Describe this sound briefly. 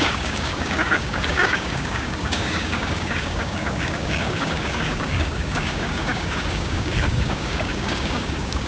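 Ducks quacking on a pond.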